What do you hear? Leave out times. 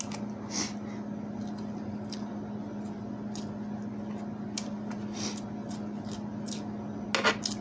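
Close-up eating sounds: wet squishing of soft food handled and dipped by hand, and chewing. Scattered sharp clicks and taps of a metal spoon on the rice pot and steel sauce bowl.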